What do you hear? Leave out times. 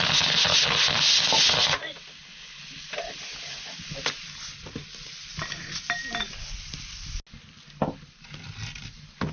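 Aluminium pressure cooker on a wood fire hissing as steam escapes from its lid and valve.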